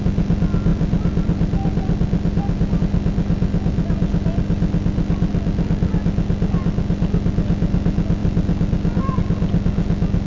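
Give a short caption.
A loud, steady low buzz with a fine rapid pulse.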